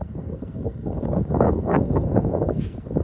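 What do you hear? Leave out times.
Wind buffeting the camera microphone in loud gusts.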